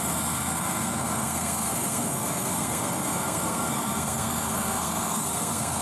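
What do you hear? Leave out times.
Self-propelled pea viner harvesters running with a steady mechanical drone.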